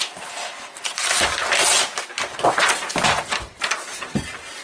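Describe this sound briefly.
Paper rustling and crinkling in several short bursts as a printed sheet is handled and sliced with the edge of a carpenter-grind axe. The edge has been dulled by 400 cuts through hemp rope and goes through the paper less cleanly.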